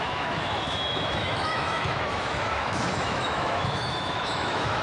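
Volleyball rally: several sharp hits of the ball over a steady din of voices and play from a large, busy indoor hall.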